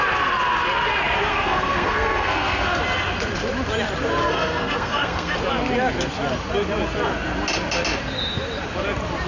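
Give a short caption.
Football players calling and shouting across the pitch, with sharp thuds of the ball being kicked now and then.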